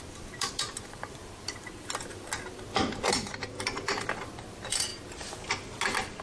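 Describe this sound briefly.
Irregular metal clicks and scrapes of a drum brake shoe hold-down spring, pin and slotted locking cup being pressed and turned with a hand tool against the backing plate until the cup locks onto the pin.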